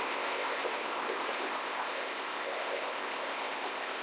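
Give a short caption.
Shallow rocky stream running steadily over stones. A few sharp clicks are scattered through it.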